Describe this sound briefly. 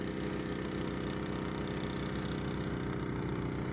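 Yamaha 1070 snowblower engine running steadily under load while clearing and throwing snow.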